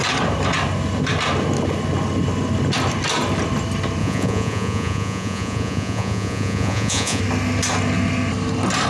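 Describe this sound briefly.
Long-reach excavator's diesel engine running steadily under load while the bucket digs and drags soil, with repeated sharp knocks and clatters from the bucket and arm.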